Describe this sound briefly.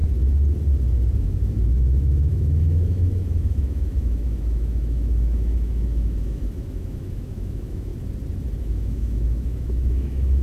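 Wind buffeting an action-camera microphone: a low, uneven rumble that swells and fades in gusts.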